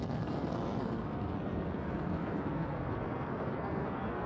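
New Shepard booster's BE-3 hydrogen-oxygen rocket engine firing as the booster hovers and descends to land: a steady, deep rushing roar of exhaust noise that does not let up.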